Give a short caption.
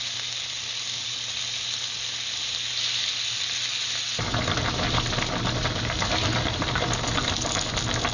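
Thin-sliced beef sizzling as it fries in a pan and is turned over.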